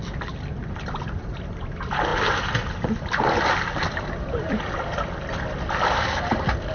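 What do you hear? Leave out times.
A person swimming, arms splashing the water in about five short bursts.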